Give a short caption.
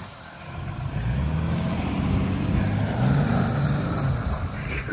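Ram pickup truck's engine running hard as the truck climbs a muddy slope, with the tyres spinning and throwing mud.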